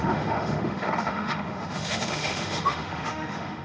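Gas flame jets on an artificial volcano firing over a low rumble, with a louder rushing burst about two seconds in.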